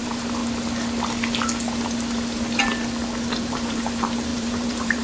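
Pork belly chunks frying in hot oil in a cast-iron wok: a steady sizzle with many scattered, irregular pops and crackles, over a steady low hum.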